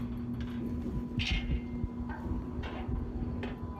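Steady low hum of a pumpjack's motor running while the oil well is pumped, with a few faint ticks.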